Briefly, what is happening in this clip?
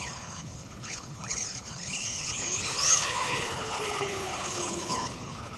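Electric RC truck's motor whining, its pitch sweeping up and down again and again as the truck speeds up and slows.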